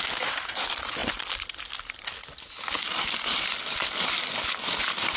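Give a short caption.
Crinkling and rustling of something being handled, a dense run of small crackles and clicks.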